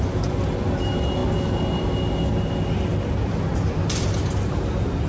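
Drinks vending machine delivery bay with a paper cup of hot Thai milk tea taken out: a faint high steady tone for about two seconds, then a short clack a little after four seconds in, over a steady low rumble of background hum.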